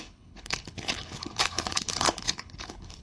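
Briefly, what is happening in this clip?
Foil wrapper of a hockey card pack being torn open and crinkled by hand.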